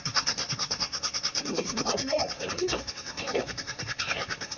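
Colored pencil scribbling across a coloring-book page in quick, even back-and-forth strokes, faint and scratchy.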